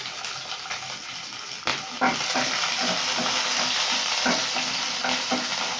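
Garlic and green chillies frying in hot oil in a nonstick pan: a steady sizzle, with a spoon knocking and scraping against the pan as they are stirred. The sizzle grows louder about two seconds in, when the stirring starts.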